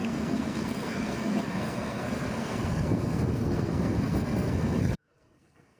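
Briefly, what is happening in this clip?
Shimla narrow-gauge toy train running, heard from an open carriage window: a steady rumble of wheels on the rails, with repeated clicks over the rail joints.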